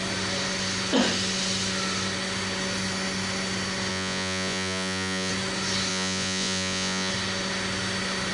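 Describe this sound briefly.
Hot air rework station blowing a steady stream of air with a low hum, heating a PCI bridge chip on a motherboard to melt its solder for removal.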